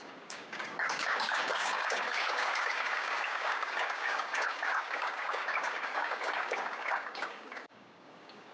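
Audience applause in a hall: many hands clapping, swelling in about half a second in and holding steady, then cut off suddenly near the end.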